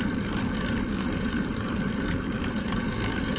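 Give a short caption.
Steady wind rushing over a bike-mounted action camera's microphone while riding a road bike at speed, mixed with the hum of tyres on asphalt.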